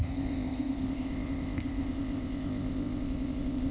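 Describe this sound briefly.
Small ultrasonic cleaner running.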